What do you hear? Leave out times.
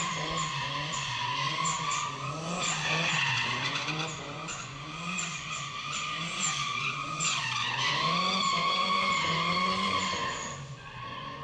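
Drift car sliding in circles, its tyres squealing continuously while the engine revs rise and fall with the throttle.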